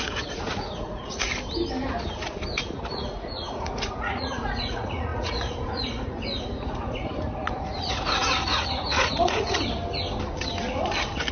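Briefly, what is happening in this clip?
Fibrous sheaths of a banana pseudostem being peeled and snapped off by hand to reach the white inner core: repeated sharp snaps and rustling.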